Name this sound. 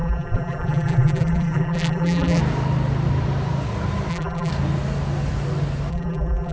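vehicle engine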